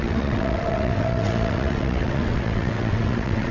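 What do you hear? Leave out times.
Vintage R1-9 subway train running through an underground station, a steady, loud rumble of wheels on rail with a low hum underneath.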